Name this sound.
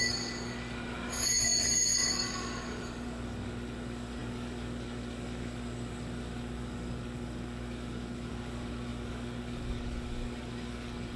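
altar bells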